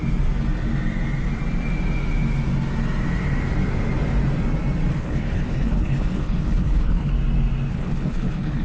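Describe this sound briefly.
Dark ambient horror drone.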